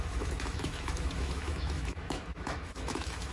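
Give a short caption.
Reformed gym chalk blocks crushed and crumbled in bare hands: dense, irregular crunching and crackling, with a few sharper cracks as pieces snap.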